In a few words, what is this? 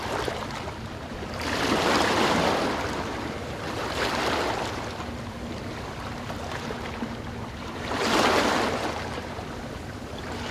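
waves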